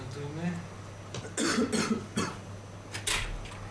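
A person coughing: a loud cluster of coughs about halfway through and one more short cough near the end, over a faint murmuring voice and a steady low hum in the room.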